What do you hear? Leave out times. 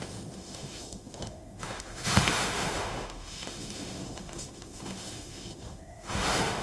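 Baking soda powder squeezed and crumbled between bare fingers: soft, irregular crunching in bursts, with a few sharp snaps.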